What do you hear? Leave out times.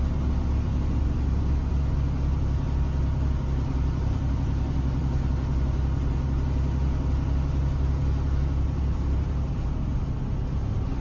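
Semi-truck engine running with road noise, heard from inside the cab while cruising on a highway.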